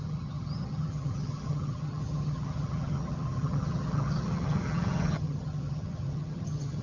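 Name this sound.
traffic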